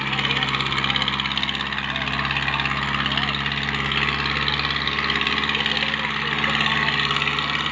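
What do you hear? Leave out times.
Farmtrac 6055 tractor's diesel engine running steadily under load as it pulls two disc harrows through tilled soil.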